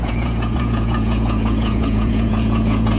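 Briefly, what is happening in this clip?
Heavy diesel engine of earth-moving machinery running loud and steady.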